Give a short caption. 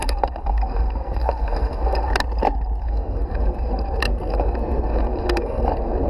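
A mountain bike rolling fast over a dirt and gravel road, heard from a handlebar-mounted camera: steady low wind and road rumble on the microphone with tyre noise, and scattered clicks and rattles as the bike jolts.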